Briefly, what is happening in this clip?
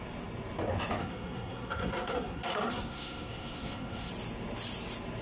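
Kitchen knife and cutting board clattering down into a stainless-steel sink: a few sharp knocks.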